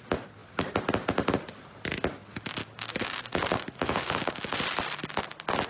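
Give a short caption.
Aerial fireworks going off.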